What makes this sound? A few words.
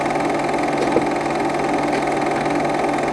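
film projector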